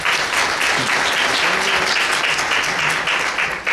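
Audience applauding: many hands clapping together, dying away near the end.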